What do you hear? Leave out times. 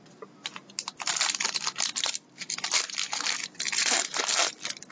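A few sharp clicks as trading cards are handled.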